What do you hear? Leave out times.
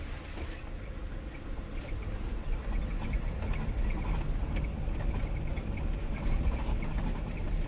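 A vehicle driving slowly over a rough dirt track, heard from inside the cab: a steady low engine and road rumble with scattered rattles and clicks from the body.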